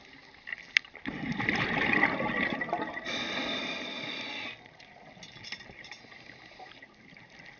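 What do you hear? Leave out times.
Scuba diver breathing through a regulator underwater.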